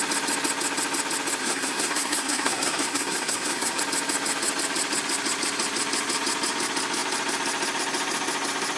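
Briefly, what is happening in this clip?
Homemade single-cylinder steam engine with a large flywheel running steadily, its exhaust and moving parts beating at a fast, even rate.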